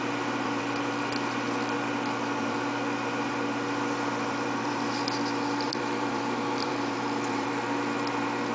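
Steady electric hum with a few fixed tones under a hiss, as from reef-aquarium pumps and equipment. A single sharp click about five and a half seconds in, with a few fainter ticks around it.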